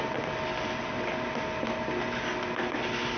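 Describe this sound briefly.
Scattered light clicks and taps from an egg being handled and held against a candling light, over a faint steady hum.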